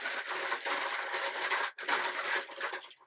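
A hand rummaging through folded paper slips in a cloth-lined basket: a dense rustling that runs for about two seconds, breaks off briefly, and returns for about another second.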